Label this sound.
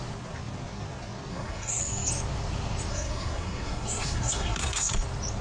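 spray bottle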